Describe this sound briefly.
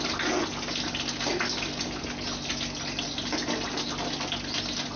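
Egg masala curry in a kadai simmering on a lit gas burner, with a steady bubbling hiss.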